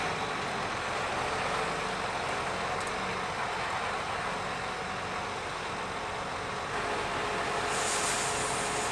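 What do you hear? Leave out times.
A large John Deere tractor's engine runs steadily close by as it pulls a grain cart alongside grain wagons. The sound shifts abruptly several times.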